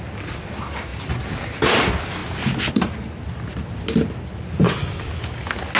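Hands handling small objects at close range: a brief rustle about one and a half seconds in, then several light clicks and knocks.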